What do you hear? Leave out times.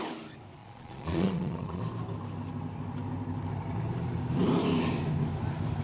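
Drag car engine revving in repeated rising and falling sweeps.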